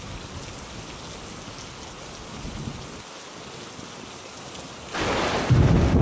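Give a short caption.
A thunderstorm with rolling thunder over rain.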